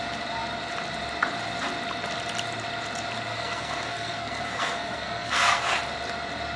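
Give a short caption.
A hand mixing raw chicken pieces with egg, spices and flour in a plastic bowl, with occasional soft wet squishing, over a steady background hum.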